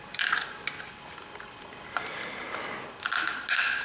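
Coaxial cable and its stripped wires being pushed by hand into a plastic aerial dipole junction box: faint plastic and wire clicks and scrapes, a few ticks about half a second in and a quick run of sharp clicks near the end.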